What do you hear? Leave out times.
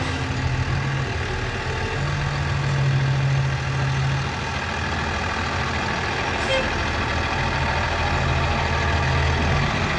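Heavy engine of hay-bale loading machinery running steadily.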